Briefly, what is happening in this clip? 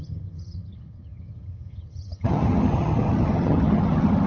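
Porsche Cayenne engine pulling away and fading.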